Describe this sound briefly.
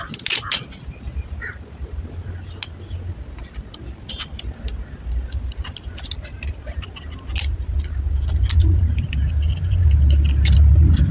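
Handling of a cut potato stamp pressed onto a card bookmark.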